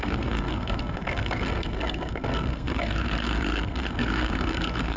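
Wind rushing over the microphone of a handlebar-mounted camera on a fast road descent: a steady low rumble, with frequent sharp clicks and rattles from the bumps in the road.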